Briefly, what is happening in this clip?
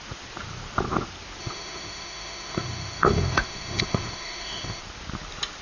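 A few knocks and sharp clicks from handling and moving about on a fibreglass boat.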